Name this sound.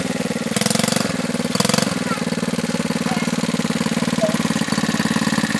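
ATV engine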